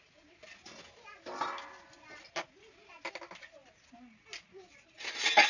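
Children's voices and chatter, with a loud cry near the end. A few sharp taps come in between, as chopped garlic is scraped off a plate into a steel bowl of raw chicken.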